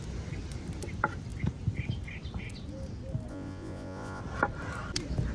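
Chef's knife slicing through a red bell pepper onto a wooden cutting board: a few scattered knocks of the blade hitting the board, the sharpest about a second in and near the end.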